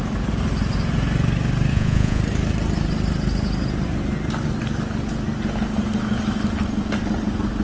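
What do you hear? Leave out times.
Engine of a small flatbed truck hauling a mini excavator, running steadily as it creeps down a narrow lane.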